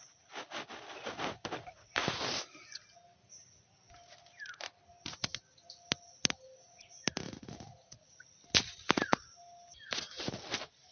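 Fish splashing at the pond's surface as they take feed thrown in for them, several short splashes a few seconds apart. Birds call faintly in the background with short repeated notes.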